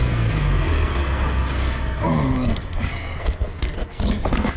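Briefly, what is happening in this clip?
Irregular metallic clicks and knocks of a wrench and tools as the engine's crankshaft is turned over by hand, to bring the next piston into view.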